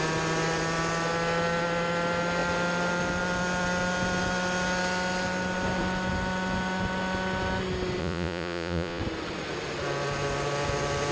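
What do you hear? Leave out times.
Onboard sound of a kid kart's small two-stroke engine at racing speed.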